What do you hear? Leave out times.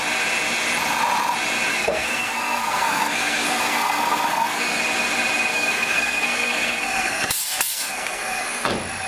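Milling machine spindle running steadily while a center drill cuts a starter hole in a steel gear blank.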